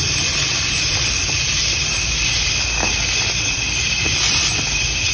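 Steady hiss of a gas grill cooking burger patties: the burners and the meat sizzling on the grate.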